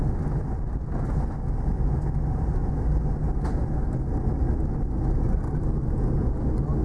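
Airliner cabin noise as the plane rolls along the ground after landing: a loud, steady rumble, heaviest in the low end.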